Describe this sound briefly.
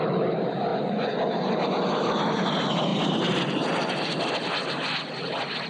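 JETFAN-130 electric ducted fan on a TOPRC Odyssey RC jet making a fast low pass.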